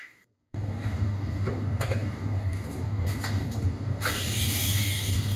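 Steady low hum of café equipment with a few light clicks, after a brief loud whoosh and a moment of dead silence near the start. About four seconds in, the steam wand of the Synesso MVP Hydra espresso machine opens with a sudden loud hiss that keeps going, as for steaming milk.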